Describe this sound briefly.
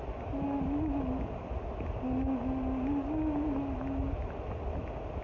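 A woman humming a short tune in three phrases.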